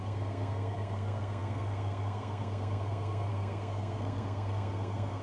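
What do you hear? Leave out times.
Beko WM74155LS washing machine running mid-cycle with water in the drum: a steady low hum over an even rushing noise, with no breaks.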